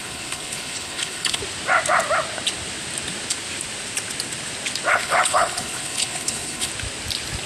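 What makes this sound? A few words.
animal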